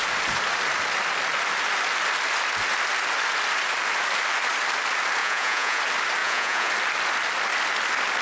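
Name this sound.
applause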